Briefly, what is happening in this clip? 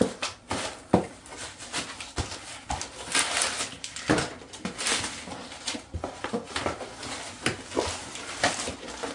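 Brown kraft packing paper crinkling and rustling as it is pulled out of a cardboard shipping box, with scrapes and knocks from the box flaps, coming in irregular spurts.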